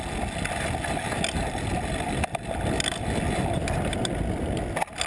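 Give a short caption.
Trek Fuel EX8 mountain bike rolling fast over rough dirt single track, picked up by a camera clamped to its seat post. A steady rumble of wind and tyres runs throughout, with frequent knocks and rattles as the bike hits bumps.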